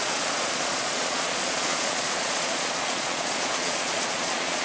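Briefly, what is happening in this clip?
Chaudière River falls, a wide waterfall in heavy, muddy flow, giving a loud, steady rush of falling water that holds even throughout.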